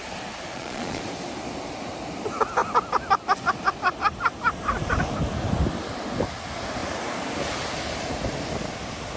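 Ocean surf breaking and washing up a sandy beach in a steady rush. About two and a half seconds in, a quick run of about a dozen short high-pitched cries, around five a second, lasts a couple of seconds.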